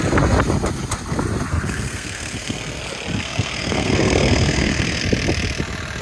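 Wind buffeting the microphone: an irregular low rumble that swells briefly near the end, with a few faint clicks.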